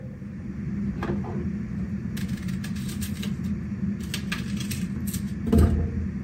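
Light clicks and taps as a countertop cooking robot's lid and bowl are handled, with one louder thump about six seconds in, over a faint steady low hum.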